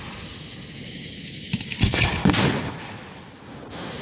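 Aerial fireworks display: about two seconds in, a couple of small pops and then three loud bangs in quick succession, each followed by a short echo trailing off.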